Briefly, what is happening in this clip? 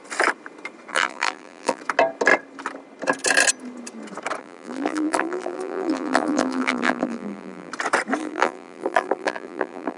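Metal parts of a moped frame and engine clinking and knocking together as the frame is fitted onto the engine, in scattered sharp clicks.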